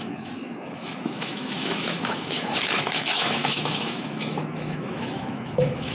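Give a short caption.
Paper rustling and crinkling in short, irregular bursts as small pieces of coloured paper and newspaper are handled and pressed onto a glued drawing sheet.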